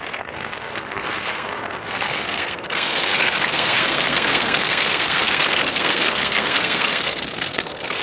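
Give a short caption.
Hiss of skis or a board sliding fast over snow, mixed with wind rushing over the microphone.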